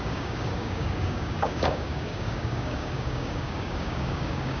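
Steady low rumble of city street traffic, with two brief sharp clicks or squeaks close together a little under two seconds in.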